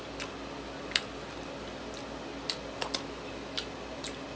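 Scattered sharp clicks and smacks of eating boiled seafood by hand, about eight of them, the loudest about a second in, over a low steady hum.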